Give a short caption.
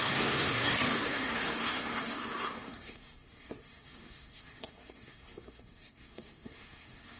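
Oiled emery cloth hissing against a spinning metal hemisphere on the lathe, over the steady hum of the running lathe.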